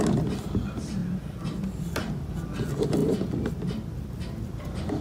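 Boiled quail eggs being handled and peeled by hand: faint, scattered clicks and crackles of thin shells cracking and coming away, with one sharper click about two seconds in.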